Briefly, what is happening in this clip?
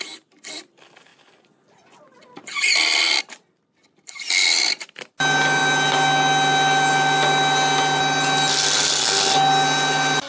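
Red cordless drill driving screws into plywood cabinet panels in a series of short trigger bursts.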